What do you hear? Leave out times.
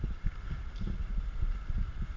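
Low rumble of handling and wind noise on a body-worn action camera's microphone, with scattered sharp clicks and knocks at irregular moments.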